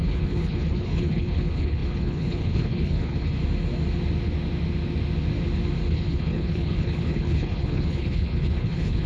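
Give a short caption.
Cabin noise of an Airbus A320 with its IAE V2500 engines at low taxi thrust, heard over the wing as the airliner rolls slowly: a steady rumble and hiss with a steady low hum, no spool-up.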